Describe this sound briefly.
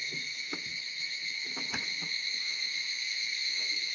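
Insects calling in a steady, shrill drone.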